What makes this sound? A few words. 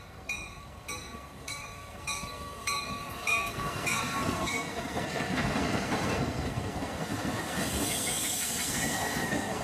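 electric train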